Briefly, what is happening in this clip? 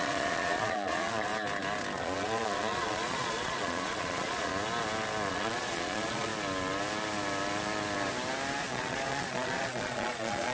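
Stihl two-stroke chainsaw running under load, ripping a log of soft pule wood lengthwise into planks; its pitch wavers steadily as the chain works through the cut.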